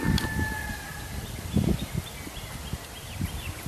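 A man swallowing mouthfuls of beer from a glass mug: a series of soft, low gulps. Faint bird chirps sound in the background, and a faint steady high tone fades out in the first second and a half.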